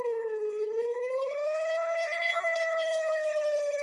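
A man's voice through a microphone and PA imitating a vehicle: one long unbroken wail that slowly rises and falls in pitch, like a siren.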